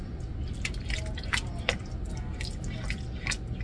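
A spoon stirring thick, saucy chicken pot pie filling in a cast iron skillet: irregular wet squelches and sharp clicks of the spoon against the pan, several a second.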